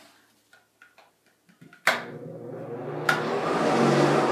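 Toilet flushing: a sharp clunk about two seconds in, then a rush of water that swells and begins to fade. Faint clicks come before it.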